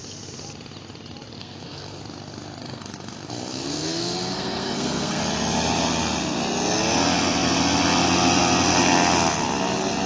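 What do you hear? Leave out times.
Paramotor trike engine and propeller building up from low revs, the pitch rising and falling with the throttle as the wing comes up.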